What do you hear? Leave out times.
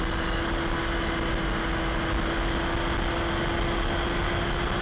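Electric motor and pusher propeller of a Multiplex EasyStar II RC foam plane running at steady cruise throttle, heard from the onboard camera: an even, steady hum with wind rushing over the microphone.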